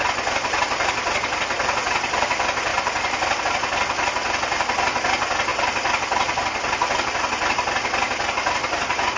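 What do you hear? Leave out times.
1986 Ford F-350's engine idling shortly after a cold start in sub-zero cold.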